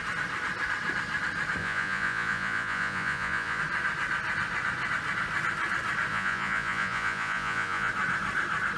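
N scale model trains running on the layout's track: a steady high whine with a fine rapid flutter.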